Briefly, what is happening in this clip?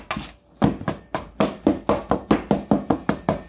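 Pastry blender chopping cold cubed butter into flour in a bowl, cutting it in for biscuit dough.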